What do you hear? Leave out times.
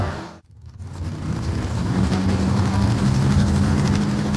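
Car engine revving.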